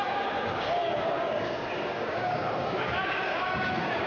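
A basketball being dribbled on a hardwood gym floor, with voices from players and spectators in the gym.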